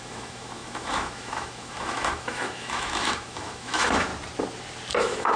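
Serrated knife sawing back and forth through a firm, dry-cured capocollo: a series of short cutting strokes, the last ones near the end the loudest.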